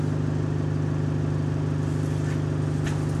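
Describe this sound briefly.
Bus engine heard from inside the cabin, idling.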